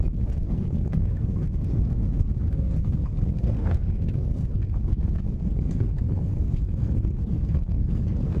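Wind buffeting the microphone: a loud, steady low rumble that flutters rapidly, with a faint steady hum beneath it.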